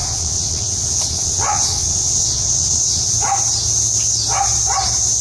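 A dog barking, about five short barks spaced irregularly, over a steady high drone of insects.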